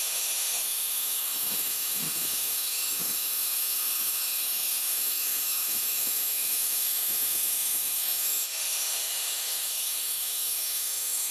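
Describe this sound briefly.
Electric angle grinder cutting and grinding a thin steel knife blank: a steady motor whine under a harsh, high hiss.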